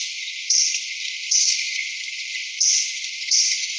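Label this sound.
warbler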